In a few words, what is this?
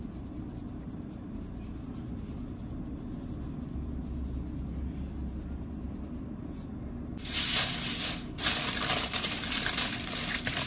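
aluminium foil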